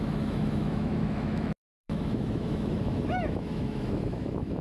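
Wind buffeting the microphone over the steady running of a crane's diesel engine. The sound cuts out briefly just before two seconds in, and a short rising-and-falling high call is heard a little past three seconds.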